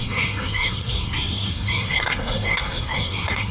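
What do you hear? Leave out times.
Many birds chirping, short repeated calls overlapping one another, over a low steady hum.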